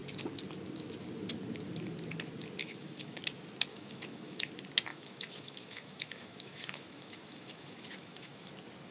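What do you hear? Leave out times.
A domestic cat eating flaked tuna from a plate: faint chewing with many small sharp clicks of its mouth and teeth.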